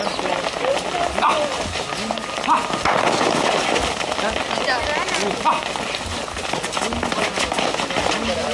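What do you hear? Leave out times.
Basketball players' voices and short calls mixed with scattered scuffs and taps of sneakers shuffling on a concrete court.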